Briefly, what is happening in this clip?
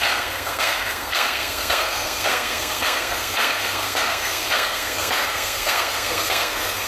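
Steam locomotive working slowly.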